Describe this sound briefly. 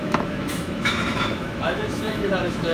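Restaurant kitchen at work: indistinct voices.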